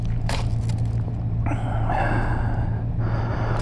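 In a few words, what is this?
breath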